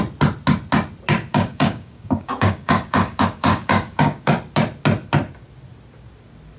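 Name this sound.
drumstick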